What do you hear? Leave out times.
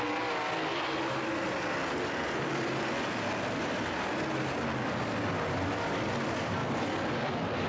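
A pack of dirt-track modified race cars racing, several V8 engines running at once and rising and falling in pitch as the cars rev through the turns and pass by.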